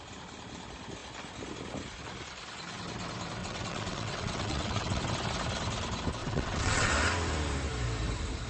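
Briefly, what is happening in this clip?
Mitsubishi Canter dump truck's 4D33 four-cylinder diesel engine running: idling.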